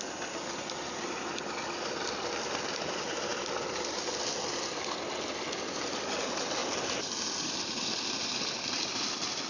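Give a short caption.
Solar-powered electric water pump running, with water gushing from its outlet pipe into a channel. It makes a steady rushing noise that grows louder over the stretch.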